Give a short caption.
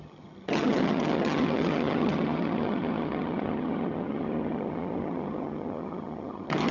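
Building-implosion demolition charges going off.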